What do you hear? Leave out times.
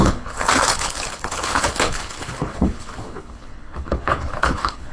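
Plastic shrink-wrap being torn and crinkled off a trading-card hobby box, with the cardboard box and packaging handled in irregular rustles and knocks.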